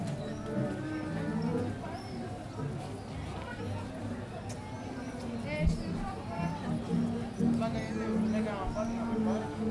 Thessaloniki, Greece - Navarinou pedestrian road
A dance academy did a happening in Navarinou pedestrian road in order to be advertised. Various dancers danced tango etc. A lot of people enjoyed the unexpected event!
Ελλάδα, European Union, 18 July 2013